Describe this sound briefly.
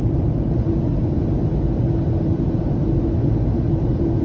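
Steady cabin drone of a Boeing 737-800 airliner in flight: the CFM56 jet engines and rushing airflow heard from a seat inside the cabin, an even deep rumble with a constant hum running through it.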